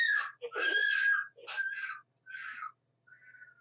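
A high-pitched voice screaming in several short bursts over the first three seconds, then a fainter, shorter call near the end.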